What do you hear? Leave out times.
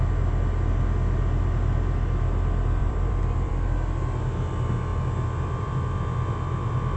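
Lennox Merit Series 2.5-ton central air conditioner condensing unit running steadily: the hum of the compressor under the rush of the condenser fan.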